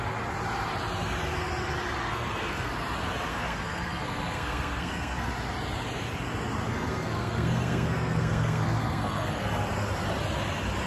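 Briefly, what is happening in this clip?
Steady multi-lane highway traffic: cars, vans and trucks passing with tyre noise and engine hum.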